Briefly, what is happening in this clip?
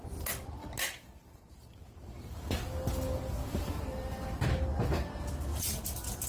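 Sharp metallic clicks and clinks of needle-nose pliers and a small steel coil spring being hooked onto drum brake shoes, scattered irregularly.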